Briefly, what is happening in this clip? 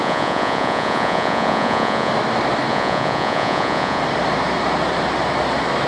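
Steady diesel train noise under a station roof, a rumble with hiss.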